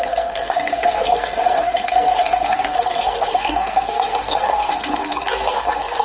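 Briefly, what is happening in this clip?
Water poured in a thin stream from a plastic bottle into a glass jug, the splashing rising steadily in pitch as the jug fills.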